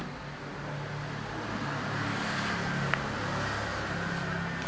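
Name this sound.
engine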